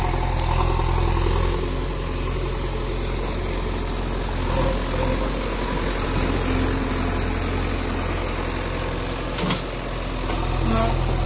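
JCB 3DX backhoe loader's diesel engine running steadily. A couple of short knocks come near the end.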